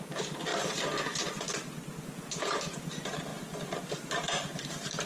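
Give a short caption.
Plastic and metal parts of a Larc M19 BB machine gun handled and worked apart by hand: a run of small clicks and rattles with a few sharper knocks.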